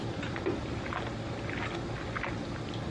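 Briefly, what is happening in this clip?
Small metal solenoid-valve parts clicking and clinking in stainless steel bowls of soapy water as they are scrubbed with a toothbrush and handled, over a steady low hum.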